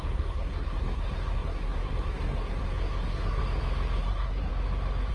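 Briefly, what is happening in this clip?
Chenglong concrete mixer truck's diesel engine running steadily as the truck drives slowly, a loud low rumble.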